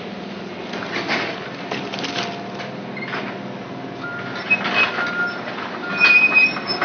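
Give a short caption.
CAT excavator with a demolition grab tearing down a building: its engine runs steadily while debris clatters and crashes.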